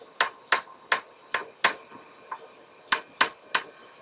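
A stylus tapping and clicking on a tablet screen while handwriting: about nine sharp, irregularly spaced clicks.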